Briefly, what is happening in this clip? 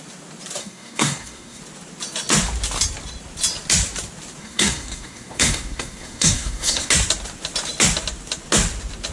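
A bamboo stem being chopped at its base.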